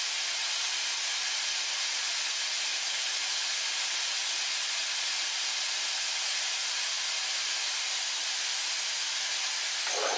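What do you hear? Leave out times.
Compressed air hissing steadily out of an open blow gun on a compressor tank's outlet, drawing the tank down under load.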